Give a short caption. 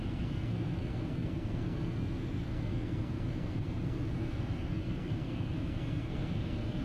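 Steady roar of cabin noise inside a Boeing 777-200 airliner in flight, with faint whining engine tones that drift slowly up and down.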